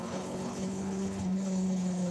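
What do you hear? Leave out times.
Simca 1000 Rallye's rear-mounted four-cylinder engine, heard from inside the car at rally pace. Its pitch rises and falls with throttle and gear changes.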